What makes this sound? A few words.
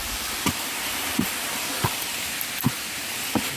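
footsteps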